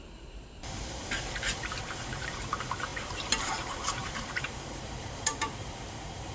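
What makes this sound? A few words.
milk heating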